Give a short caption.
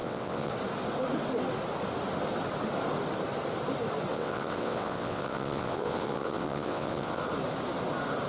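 A polar bear splashing into and swimming in its pool.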